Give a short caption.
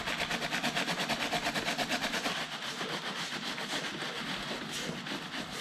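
Motorcycle drive chain clicking over its sprockets as the raised rear wheel turns on the stand during chain cleaning.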